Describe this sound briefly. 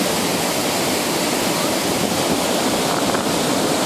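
Athirapally Falls in heavy flow: the loud, steady rush of a broad waterfall's water crashing down onto the rocks, unchanging throughout.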